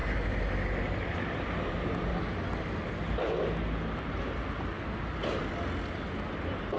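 Busy city street ambience: steady traffic noise, with two short louder sounds about three and six and a half seconds in.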